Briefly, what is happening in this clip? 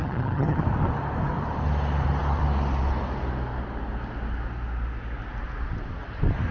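City street traffic: cars running and passing.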